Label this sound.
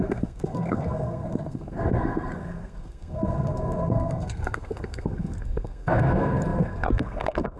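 water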